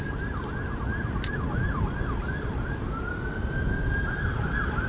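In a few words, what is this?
siren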